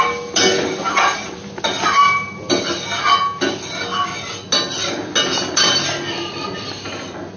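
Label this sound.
sizzling pan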